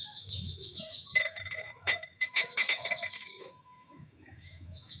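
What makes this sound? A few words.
spoon, bird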